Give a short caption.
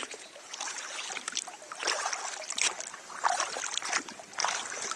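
Kayak paddling: paddle blades dipping and splashing in the water, with a dense run of small splashes and drips that swells and fades with each stroke.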